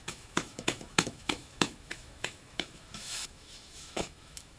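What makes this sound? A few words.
knocks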